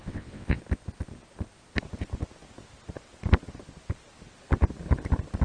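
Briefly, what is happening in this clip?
Irregular clicks, knocks and dull thumps picked up underwater through a camera housing mounted on a speargun: handling noise from the gun and diver.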